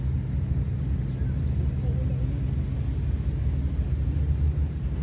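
Steady low rumble of open-air background noise, with no distinct event standing out.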